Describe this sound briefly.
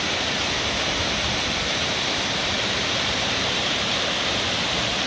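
Steady rush of a tall waterfall pouring down a rock face, heard close.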